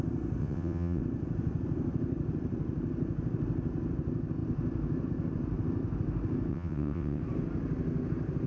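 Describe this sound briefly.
Honda VFR400 NC30's V4 engine idling steadily, close to the microphone, with no revving.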